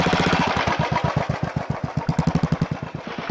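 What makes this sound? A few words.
motorcycle exhaust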